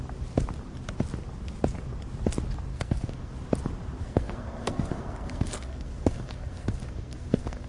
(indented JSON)
{
  "title": "Tårngade, Struer, Denmark - Dry leaves on Tårngade, Struer (left side of street) 2 of 2",
  "date": "2022-09-29 15:33:00",
  "description": "Start: Ringgade/Tårngade\nEnd: Tårngade/Danmarksgade",
  "latitude": "56.49",
  "longitude": "8.60",
  "altitude": "22",
  "timezone": "Europe/Copenhagen"
}